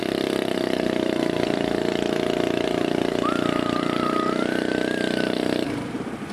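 Small garden pulling tractor's engine running steadily at raised speed, then dropping back to a lower, rougher-pulsing idle about five and a half seconds in. A faint wavering higher tone sounds over it for a couple of seconds midway.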